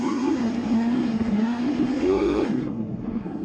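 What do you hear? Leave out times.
Brushless motors of a 5-inch FPV racing quadcopter whining with the throttle.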